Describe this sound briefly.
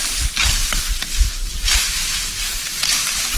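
Dry, ripe wheat stalks rustling and crackling as they are cut with hand sickles and gathered, with a few sharp crackles over a steady rustle, and footsteps on dry stubble.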